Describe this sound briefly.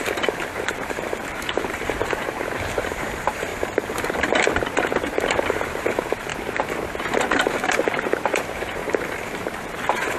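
Bicycle riding over a bumpy grass and dirt path: a steady rustle of tyres and grass, thick with small rattles and clicks from the bike jolting over the rough ground.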